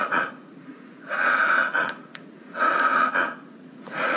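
A person breathing loudly close to the microphone: four hissing breaths, evenly spaced about a second and a half apart.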